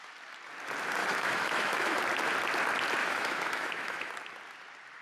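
Audience applauding: clapping swells about a second in, peaks for a couple of seconds, then dies away.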